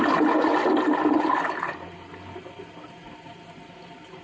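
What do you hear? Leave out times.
American Standard Champion 4 toilet, a gravity-fed 1.6-gallon-per-flush model with a 4-inch flush valve, flushing.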